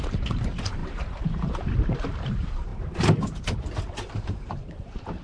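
Wind rumbling on the microphone and water lapping against a small fibreglass boat's hull, with a run of sharp knocks about two and a half seconds in.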